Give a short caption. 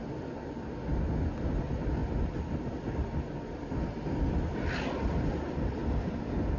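Steady road noise of a car driving at speed, heard inside the cabin: a low rumble of tyres and engine with a faint steady whine.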